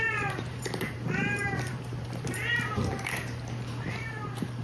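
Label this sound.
cat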